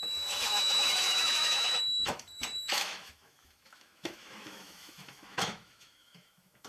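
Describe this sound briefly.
Cordless drill driving a screw into wood to mount a drawer latch.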